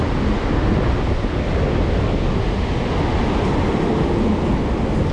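Wind buffeting the microphone over the steady wash of breaking surf.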